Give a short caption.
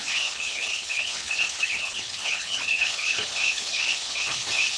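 Half-fried snakehead fish pieces sizzling in hot oil in a wok as a metal spatula breaks them up.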